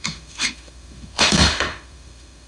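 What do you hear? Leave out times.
Small steel ratchet parts clicking and clinking as a grease-packed ratchet head is put back together by hand.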